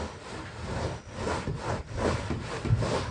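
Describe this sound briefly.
A cloth rubbed hard back and forth over wet wooden floorboards, in quick rhythmic wiping strokes.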